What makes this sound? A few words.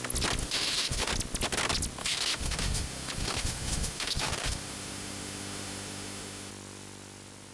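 static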